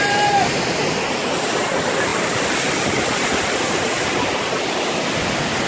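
Waterfall and its rocky stream: a steady, even rush of falling and tumbling water.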